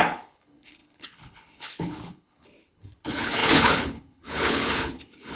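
Bread dough being rolled out on a wooden board: a series of rubbing, scraping sweeps, the two longest in the middle, then a short knock near the end.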